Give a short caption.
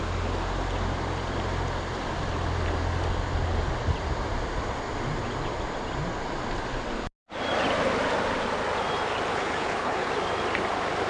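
Steady rush of a shallow river flowing over stones, with wind rumbling and gusting on the microphone.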